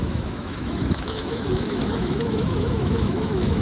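RC rock crawler's brushless motor whining as it climbs, the pitch wavering up and down with the throttle, with small crunches and clicks of the tires on dirt and rocks.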